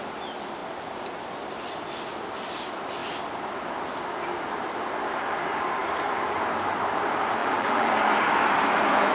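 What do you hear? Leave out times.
Crickets trilling steadily on one high tone, with birds chirping and calling over it in short, scattered notes.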